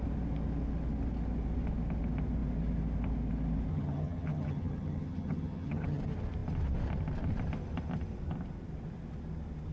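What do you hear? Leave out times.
Scania L94UB city bus with ZF automatic gearbox driving, heard from inside the bus: the engine pulls with a steady note under load.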